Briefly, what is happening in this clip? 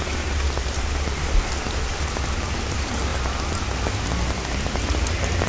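Rain falling on an umbrella held close overhead: a steady hiss dotted with the ticks of single drops, over a low rumble.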